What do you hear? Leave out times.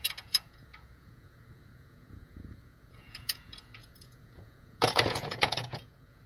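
Steel hand tools clinking against the rocker arms and locking nuts of a Detroit DD15 diesel during a valve lash adjustment. A few light metallic clicks come first.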